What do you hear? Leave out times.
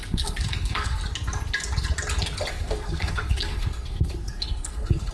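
Liquid trickling and dripping through a glass funnel and coil into a glass beaker as two solutions are poured together, with many small scattered clicks.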